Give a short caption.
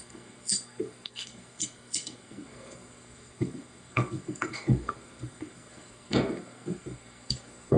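Small metal telephone magneto parts handled and fitted together on a workbench: irregular light clicks and knocks, some with a brief metallic ring.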